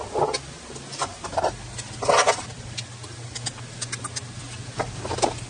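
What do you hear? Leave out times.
Scattered light clicks and knocks of a knife's epoxy-coated handle scales and plastic spring clamps being handled and clamped onto the blade.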